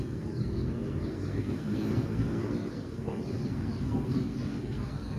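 Birds chirping in short, high, repeated chirps over a steady low outdoor rumble.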